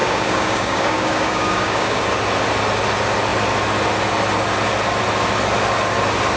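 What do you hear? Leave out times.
Sawmill machinery running steadily, a loud mechanical drone with a steady hum.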